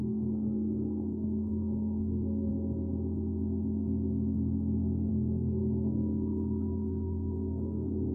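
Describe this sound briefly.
A gong resonating continuously in a dense wash of many overlapping low tones, played without a break.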